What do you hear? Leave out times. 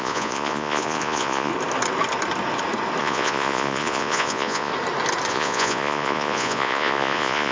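An R62A subway car running at speed on elevated track: steady rolling and rumbling wheel noise with repeated sharp clicks from the rails and a steady high whine.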